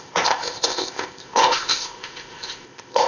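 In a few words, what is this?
toy parts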